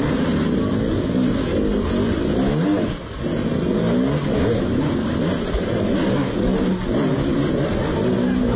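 Motocross dirt bike engine revving up and down as the throttle is opened and closed again and again. It drops off briefly about three seconds in.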